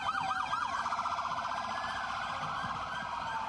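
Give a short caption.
Sirens of several Federal Highway Police vehicles sounding together.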